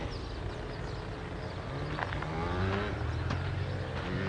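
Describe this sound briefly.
Horses walking on a stony trail, hooves clip-clopping in a few sharp clicks.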